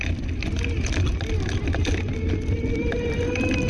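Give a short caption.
Electric scooter ridden over a rough woodland dirt trail: the motor whines steadily, its pitch slowly rising and falling with speed, over constant clattering and knocking from the frame jolting on roots and bumps and a low rumble.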